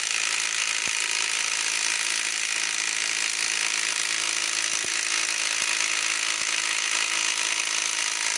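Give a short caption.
Kobalt compact cordless impact wrench hammering steadily on a long lag screw in a log, a dense, unbroken rattle of rapid impacts that starts abruptly. The screw is not driven home: the tool is not strong enough for it.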